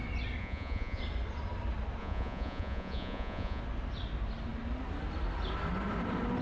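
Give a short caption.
Town street ambience.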